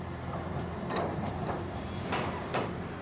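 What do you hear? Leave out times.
Heavy diesel machinery running steadily under load, with several sharp metallic knocks spread irregularly through it, as excavators take the strain on wire-rope lines to a tipped articulated rock truck.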